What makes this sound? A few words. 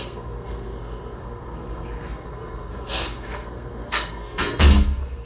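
thump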